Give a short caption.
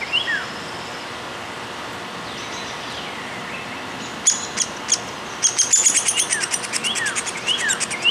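Wild birds calling with short, falling chip notes, repeated on and off.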